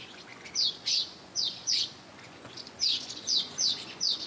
Soundscapes > Nature
House Martins Migratory Behaviour
ORTF set up using Line Audio CM4's. At end of August right through to October, House Martin gather together in large flocks to feed on and off the cliffs below Tantallon Castle in East Lothian, just before they start their journey south to sub-Saharan Africa. Had to cut the low end quite a bit for this as never had sufficient wind protection. There's always next year! Recorded September 6th 2025.
birds, coast, field-recording, house-martin, nature, soundscape